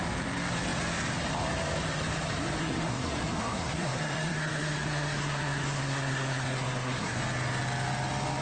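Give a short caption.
Sport motorcycle engine accelerating.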